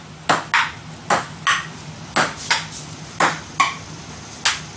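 Table tennis rally: a ping-pong ball clicking off the table and the paddles, about ten sharp hits that come roughly in pairs, a bounce and a strike, about once a second. The hits stop near the end as the point finishes.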